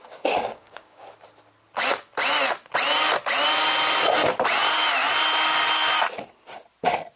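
Power drill boring a hole through a carpet-lined fiberglass tonneau cover. It is run in short trigger pulses, each spinning up with a rising whine, and then held at steady speed for about a second and a half near the end.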